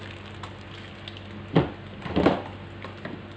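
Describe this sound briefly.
Handling noises from a plastic piping bag of batter and tin cake cups on a metal tray: a few light taps.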